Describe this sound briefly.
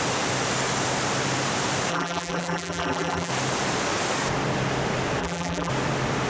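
Steady rushing noise like flowing liquid, with a low steady hum, from a car-body paint-shop dip tank.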